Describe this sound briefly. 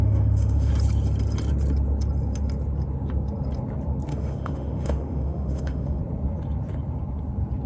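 Steady low wind rumble on the microphone, with small clicks and light jingling from a fishing rod and reel being handled and cast.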